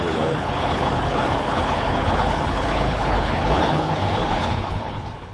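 Steady road traffic noise, a low rumble with hiss, that cuts off suddenly near the end.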